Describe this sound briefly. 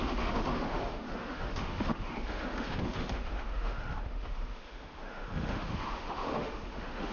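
Mountain bike riding down a rocky, loose-gravel trail.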